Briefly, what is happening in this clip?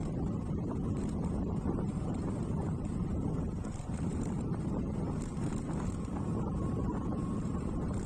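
Motorcycle engine running steadily while riding, mixed with wind noise on the microphone.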